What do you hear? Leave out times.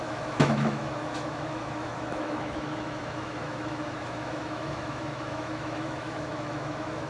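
Pots and utensils handled at a kitchen stove while checking pasta.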